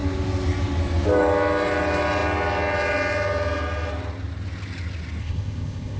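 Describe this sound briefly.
CSX freight train passing close by: the lead diesel locomotive's air horn sounds with its chord sliding down in pitch as it goes by.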